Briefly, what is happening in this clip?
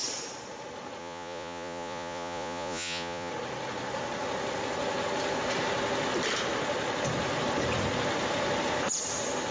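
Jasu G45 injection stretch blow moulding machine running.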